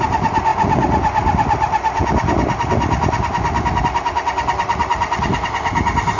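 Electric paint sprayer's pump motor switching on abruptly and running with a fast, even pulsing whine.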